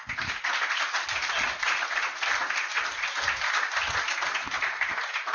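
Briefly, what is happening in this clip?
Audience applauding.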